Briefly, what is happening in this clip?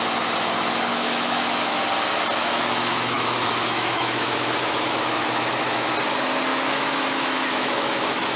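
Ford 351M V8 in a 1970 Ford pickup running loudly.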